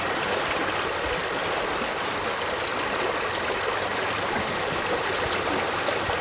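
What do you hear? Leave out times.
Steady rushing and gurgling of a flowing stream.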